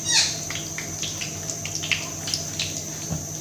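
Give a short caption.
Sheets of manda patti pastry deep-frying in hot oil in an aluminium karahi, sizzling and crackling steadily as they crisp.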